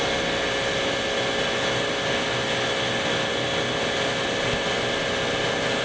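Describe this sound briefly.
Wood lathe running while a hand-held turning tool cuts a spinning wooden chair part, a steady machine hum mixed with the rough scraping of the cut.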